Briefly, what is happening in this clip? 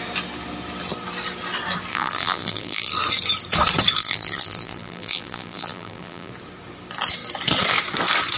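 A bunch of keys jangling and clinking in several irregular bursts, with a quieter stretch in between.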